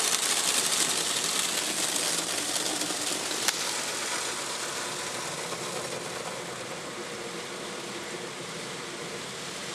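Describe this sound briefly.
Christ automatic car wash heard from inside the car: rotating polyethylene brushes sweep across the windows and bodywork, and water sprays and runs over the glass, all as one steady, muffled wash of noise.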